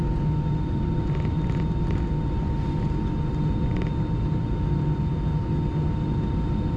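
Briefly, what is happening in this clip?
Cabin noise of an Airbus A319 taxiing, heard from inside the cabin: the jet engines run at taxi idle as a steady rumble with a few constant hums and a thin high whine.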